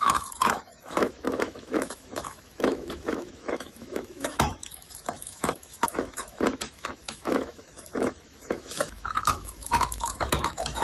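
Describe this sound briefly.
Close-miked chewing of a bite of wet chalk.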